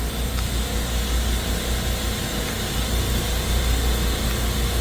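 Steady low hum and drone of a supermarket refrigeration compressor rack running, growing slightly louder as its compressors are switched back on.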